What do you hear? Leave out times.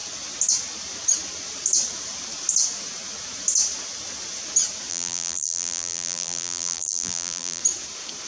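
Violet sabrewing (a large hummingbird) calling.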